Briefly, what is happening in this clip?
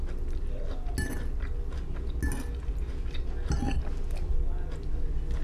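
A plastic fork clicking and scraping against a plate as salad is picked up, with about five sharper clicks spread through and chewing in between.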